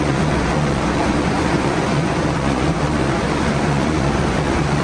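Loud, steady machine noise: a continuous rushing sound with a low hum, unchanging throughout.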